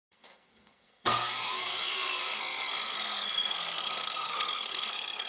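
A motorised power tool starts abruptly about a second in and runs steadily, with a high, even whine.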